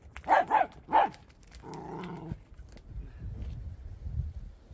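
Small dog barking three quick, sharp times, followed by a brief lower sound that cuts off abruptly. Low rumbling noise follows, and a sharp knock comes right at the end.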